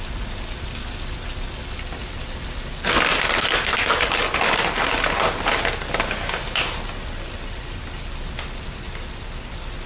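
Plastic bag of shredded cheese crinkling and rustling, a dense run of sharp crackles for about four seconds starting about a third of the way in, as a hand digs out handfuls of cheese.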